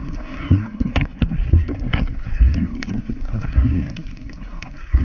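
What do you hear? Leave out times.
Muffled underwater sound heard through a camera's waterproof housing: a steady low rumble of moving water with a fainter hiss, broken by many sharp clicks and knocks.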